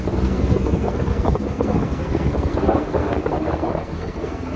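Car engine and road noise heard from inside the cabin while driving, with wind buffeting the microphone.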